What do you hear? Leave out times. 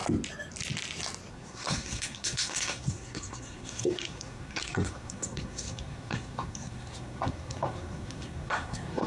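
Irregular small clicks, crinkles and rustles of kittens playing and toys being handled in a kitten pen.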